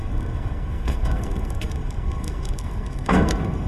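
A door shut firmly with a single loud bang about three seconds in, over a steady low background rumble.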